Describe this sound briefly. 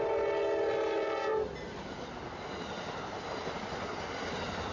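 Amtrak P42DC diesel locomotive sounding its horn in several blasts, one of them short, as it approaches.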